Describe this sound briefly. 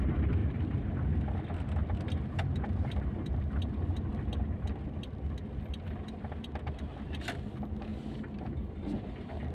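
Car engine and road rumble heard from inside the cabin, growing quieter as the car slows and comes to a near stop.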